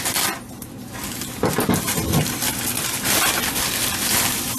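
A sharp folding knife (Boker Plus Sniper Bladeworks S2) slicing through the top of a padded paper mailer in a quick rasp, then a few knocks as the knife is laid on the wooden bench, and the paper mailer crinkling as it is handled.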